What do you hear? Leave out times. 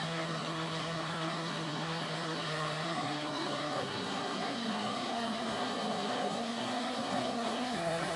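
Steady diesel drone of a forage harvester chopping maize with a John Deere tractor and silage trailer running alongside, slowly getting louder.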